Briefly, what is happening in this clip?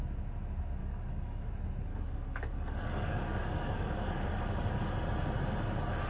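1994 Honda Acty mini truck's small three-cylinder engine, heard from inside the cab.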